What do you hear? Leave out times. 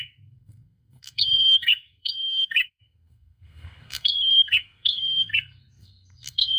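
A prenjak, a small tailorbird-like songbird, singing in loud repeated bursts of three or four sharp, high chirps, with a short pause between bursts and a couple of longer gaps.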